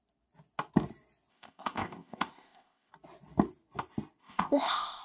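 Plastic toy pet figures tapping and knocking on a wooden tabletop as they are handled, a scatter of short irregular clicks, with a short rustle about four and a half seconds in.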